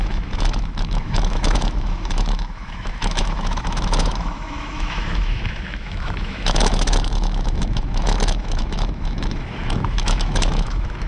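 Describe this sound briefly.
Mountain bike descending a dirt trail, heard from a camera riding on it: a steady low rumble of wind and tyres on dirt, broken by frequent sharp knocks and rattles as the bike hits bumps and roots.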